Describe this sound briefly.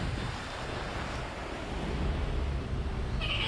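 Waves washing onto a rocky seawall under heavy wind buffeting on the microphone, a steady rumbling rush.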